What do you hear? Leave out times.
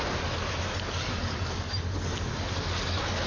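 Freight train passing at close range: a steady low rumble under broad rolling noise from the hopper wagons, with a few faint sharp clacks of wheels over the rail joints.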